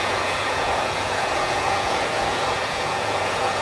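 Steady rushing background noise with a faint low hum underneath, without any shots or impacts.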